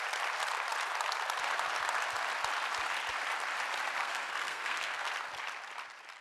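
Large audience applauding, a dense steady clapping that fades out near the end.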